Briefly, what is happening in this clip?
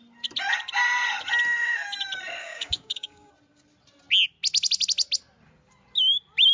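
Silver-eared mesia singing: repeated phrases of quick whistled notes and fast buzzy trills.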